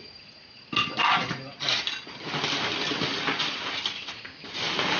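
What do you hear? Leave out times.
Hard lumps of mangrove charcoal clinking and clattering against each other as they are picked over and gathered by hand.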